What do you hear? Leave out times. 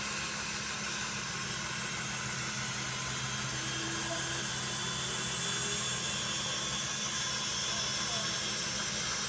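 Rockwell vertical band saw resawing a wide board in half, a steady rush of cutting over the machine's hum.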